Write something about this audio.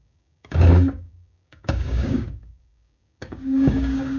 Pushing Pulling Chair Table Wooden Furniture Across Floor Squeak Pack
Chair, Concrete, Dining-Room, Domestic, Foley, Furniture, Hard, House, Kitchen, Lounge, Moving, Pulling, Push, Pushing, Slide, Squeak, Tug, Wooden, Wooden-Chair, Wooden-Table